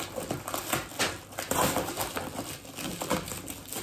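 Plastic packaging crinkling and crackling in quick, irregular bursts as a parcel is unwrapped by hand.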